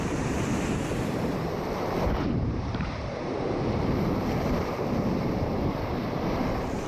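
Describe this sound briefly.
Whitewater rapids rushing steadily and loudly around a kayak running through them, heard close to the water.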